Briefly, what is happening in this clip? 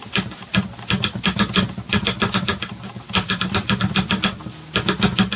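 Soft pastel stick dabbed against primed matte board.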